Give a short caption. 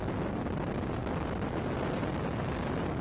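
Steady rush of air streaming past a glider in unpowered flight, with wind buffeting the microphone; a dense, even rushing noise, heaviest in the low range.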